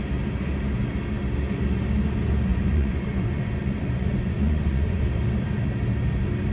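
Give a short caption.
Freight train's tank cars and a boxcar rolling slowly past: a steady low rumble of steel wheels on rail, heard from inside a stopped car.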